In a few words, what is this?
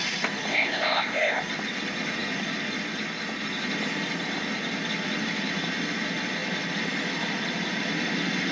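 vehicle engine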